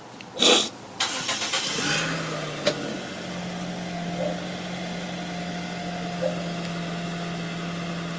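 Mostly quiet: a short rustle just under a second in and a few faint handling noises and a click over the next two seconds, then a faint steady low hum.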